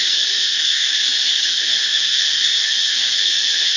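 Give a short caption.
Steady, high-pitched drone of an insect chorus in tropical forest.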